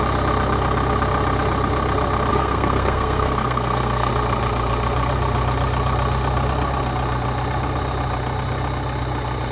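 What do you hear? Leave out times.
A vehicle engine idling steadily.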